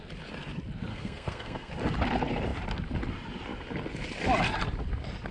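Enduro mountain bike riding down a dirt singletrack: tyres rolling over dirt and stones and the bike rattling and knocking over bumps, with wind on the microphone. It gets louder and rougher about two and four and a half seconds in.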